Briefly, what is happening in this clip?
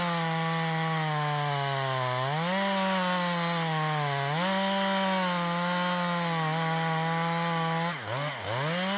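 A two-stroke chainsaw runs at full throttle while cutting into the trunk of a large tree. Its engine pitch sags over and over as the bar bogs down in the wood.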